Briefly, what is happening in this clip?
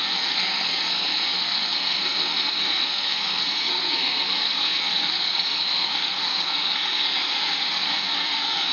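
Handheld leaf blower blowing into the intake of a homemade turbojet made from a small turbocharger, spinning it up for a start.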